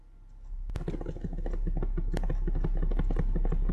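Laptop keyboard keys tapped rapidly over and over, a fast run of clicks starting about a second in, as the brightness key is pressed repeatedly. A steady low hum runs underneath.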